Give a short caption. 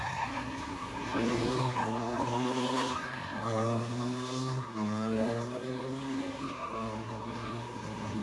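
Car engine revving hard, its pitch climbing and falling several times.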